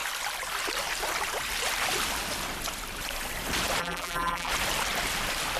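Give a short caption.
Shallow water trickling and lapping at a sandy shoreline, with many small irregular splashes and wet-sand dabs.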